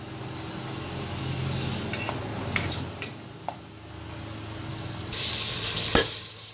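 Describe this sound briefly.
Marinated chicken wings being set into a stainless steel pressure cooker pot, with a few sharp clicks and knocks against the metal.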